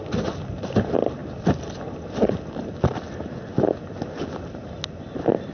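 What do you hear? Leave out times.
Footsteps of a person walking through dry grass and forest ground.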